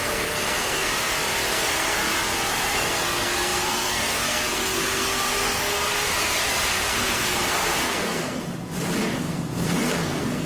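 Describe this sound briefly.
647-horsepower 434 cubic-inch small-block Chevy V8 on an engine dyno: revved in several short blips, held briefly at a steady speed.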